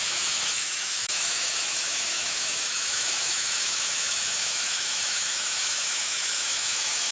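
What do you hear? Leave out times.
Spindle sanding drum running, with a steady hiss as a thin strip of wood is pressed against it and its edges are sanded to shape.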